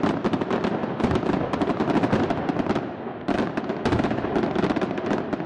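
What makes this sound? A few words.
fireworks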